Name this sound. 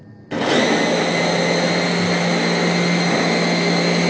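hand blender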